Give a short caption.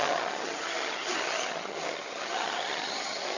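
Electric radio-controlled cars, including a Traxxas Slash 4x4 short-course truck, being driven around a track. Their motors whine, rising and falling in pitch as they accelerate and slow.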